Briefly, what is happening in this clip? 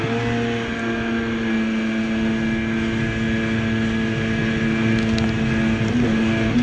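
Jet ski engine running steadily at speed, with wind and water spray rushing past.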